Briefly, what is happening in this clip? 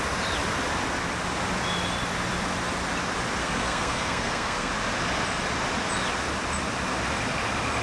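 Dense road traffic on a multi-lane city road: a steady hum of engines and tyres, with the low drone of heavier vehicles such as buses and trucks passing.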